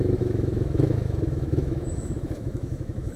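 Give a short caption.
Yamaha R15M's single-cylinder engine running steadily under throttle on the move.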